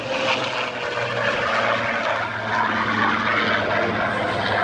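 Spitfire flying past overhead, its propeller-driven piston engine droning steadily with a slight fall in pitch as it passes.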